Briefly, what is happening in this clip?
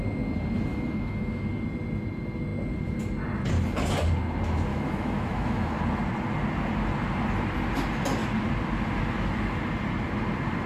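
Tram running on rails.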